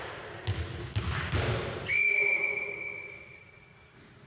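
A ball bounces hard on the sports hall floor three times. About two seconds in, a referee's whistle gives one long steady blast that fades out in the hall's echo, the usual signal to serve.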